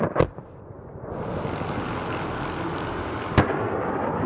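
MH-6M Little Bird helicopter flying overhead, its turbine and rotor running with a steady beat. Two sharp cracks stand out over it, one near the start and one about three and a half seconds in.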